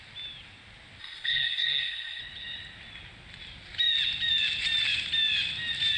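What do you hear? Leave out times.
Bald eagles calling.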